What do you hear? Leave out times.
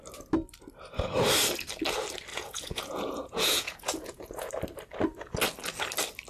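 Close-miked mouth sounds of a person eating jjapaguri black-bean noodles: wet chewing smacks and clicks run throughout.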